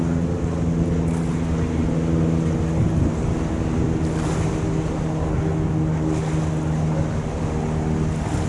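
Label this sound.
ship engine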